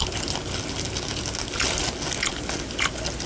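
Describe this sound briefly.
Salt-grilled whiteleg shrimp being peeled by hand in plastic gloves: faint, irregular clicks and crackles of the shell cracking and coming away.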